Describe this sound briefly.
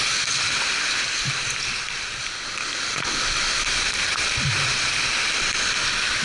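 Whitewater on a steep river slide, a loud, steady rush heard from the bank.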